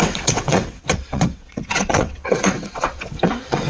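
Irregular plastic clicks and knocks from a diesel tank's fuel sender unit being worked up out of the tank opening by hand, its plastic housing and hoses knocking against the opening. The sharpest knocks come just after the start and just before the end.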